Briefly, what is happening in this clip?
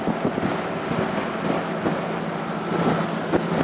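Motorboat under way at a steady cruising speed: an even engine hum beneath the rush of water along the hull and wake, with wind buffeting the microphone.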